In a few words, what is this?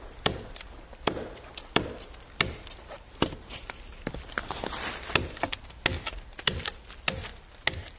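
wood knocks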